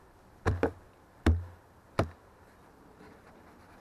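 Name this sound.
hive cover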